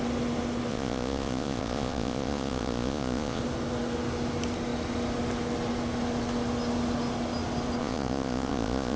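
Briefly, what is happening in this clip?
A steady mechanical hum at one unchanging pitch over a constant rushing noise.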